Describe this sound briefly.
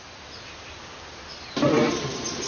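Steel utensils clinking and knocking against a steel cooking pot as a plate of soaked rice is tipped into simmering meat stock, many sharp clicks over a steady hiss.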